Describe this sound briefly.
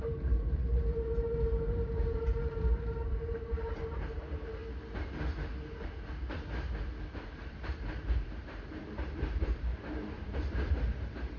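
Electric train running on the rails: a continuous low rumble with scattered clicks from the wheels.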